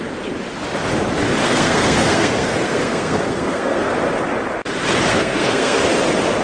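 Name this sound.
rushing noise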